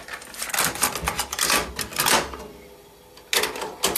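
Mechanical clicks and clunks from a Kenwood KX-67W dual cassette deck's controls and tape mechanism as they are worked: a quick run of clicks from about a second in to past two seconds, then a shorter cluster near the end.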